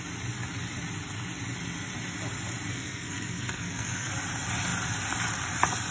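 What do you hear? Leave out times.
Ground beef and onion sizzling steadily in a stainless steel saucepan while being stirred with a wooden spoon.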